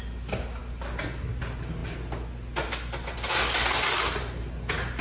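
A kitchen drawer sliding open and shut with a rattle of cutlery while another spoon is fetched. It lasts about two seconds, starting just under three seconds in, with two louder knocks. Otherwise a faint steady hum of the room.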